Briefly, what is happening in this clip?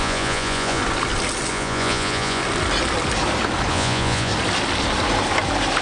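Hot oil sizzling and bubbling steadily in a wok as an egg-and-seafood omelette deep-fries over a gas burner.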